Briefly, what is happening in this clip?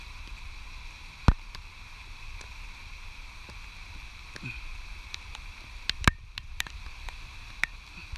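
Small hand trowel scraping and chopping into moist soil around seedlings, over a steady hiss.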